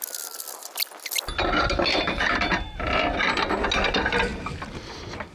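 Ratchet wrench clicking in quick runs as the bolts of a pole-mount antenna bracket are loosened. The clicking starts about one and a half seconds in and dies away near the end.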